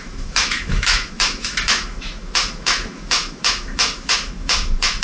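Rapid sharp clicking, about three clicks a second, from a cordless hair clipper with a flat battery being worked to get it running; no motor sound, as it will not start.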